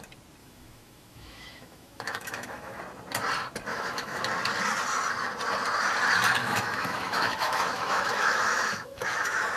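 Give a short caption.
Small diecast toy car's wheels rolling and scraping across a smooth tabletop as a hand pushes it along.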